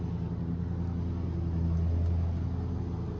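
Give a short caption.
Riding lawn mower's engine running steadily.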